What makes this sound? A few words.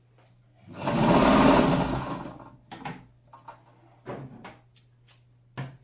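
sewing machine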